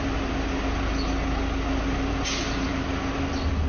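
Steady low mechanical hum with a constant drone, and a short sharp hiss about two and a half seconds in.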